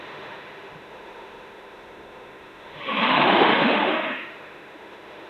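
A small wave breaking and washing up a pebble shore: one rush of surf that swells about two and a half seconds in and fades within about a second and a half, over a faint steady hiss of the sea.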